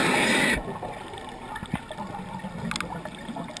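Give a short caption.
Scuba diver breathing through a regulator underwater.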